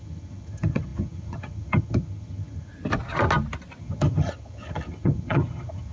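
Long-reach lockout rod tapping and scraping at a car's interior door panel and power-lock switch: a string of irregular clicks and knocks, loudest about three seconds in and near the end. The presses don't work the locks.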